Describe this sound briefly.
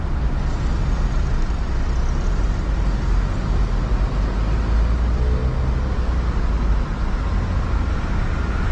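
Steady low rumble of slow city street traffic and engines.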